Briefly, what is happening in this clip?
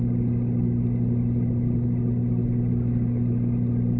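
Aquarium water pumps humming steadily, picked up through the water by the submerged camera: a constant low electric-motor hum with no change.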